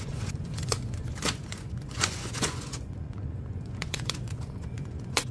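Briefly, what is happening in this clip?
Sharp clicks and crackles of a plastic ice cup and drink pouch being handled and opened.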